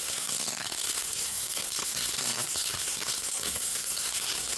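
A parts cleaner running with a steady, even hiss and fine crackle, grungy fishing-reel parts soaking in it.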